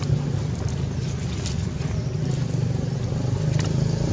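Steady low engine hum of a motor vehicle, growing a little louder near the end, with a few faint clicks.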